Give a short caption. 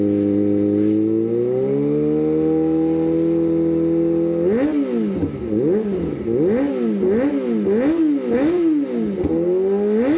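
Kawasaki ZX-25R's 249 cc inline-four revved at standstill through an Austin Racing aftermarket exhaust.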